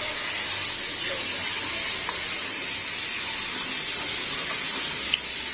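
A steady, even hiss with no pitch that holds throughout, with a faint click about five seconds in.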